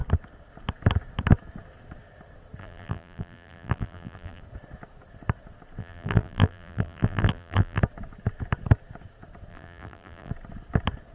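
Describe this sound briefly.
Bicycle riding over a bumpy dirt and gravel forest track: irregular clicks and rattles as the bike and its camera mount jolt, over steady faint tyre noise.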